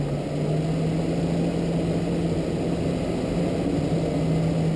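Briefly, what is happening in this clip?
Jeep TJ engine running steadily as the Jeep drives along a dirt trail, its pitch wavering a little as the throttle changes, over a steady rush of road noise.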